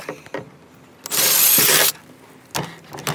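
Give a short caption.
Nylon zip ties being pulled tight through their ratchet heads.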